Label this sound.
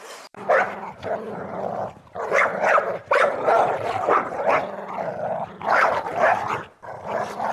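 dog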